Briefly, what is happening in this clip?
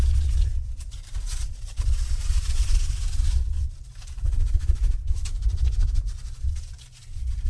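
Hand sanding with 220-grit sandpaper on vinyl to scuff off the shiny glaze before gluing.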